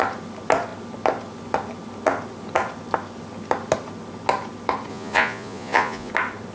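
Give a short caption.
Silicone pop-it fidget toy.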